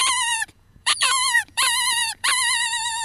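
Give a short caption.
Revehylsa predator call, a fox call made from a rifle cartridge, blown by mouth: a series of high, wavering, animal-like cries, the first opening with a rough rasp, some short and broken, the last long and falling in pitch. The calling is meant to lure foxes in.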